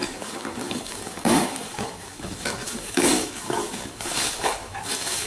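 A cardboard shipping box being opened by hand: tape pulled away and flaps folded back, with cardboard and paper rustling and two louder sharp clatters a second and a half apart.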